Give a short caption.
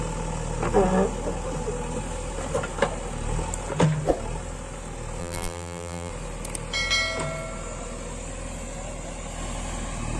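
JCB 3DX backhoe loader's diesel engine running steadily while the backhoe arm digs soil.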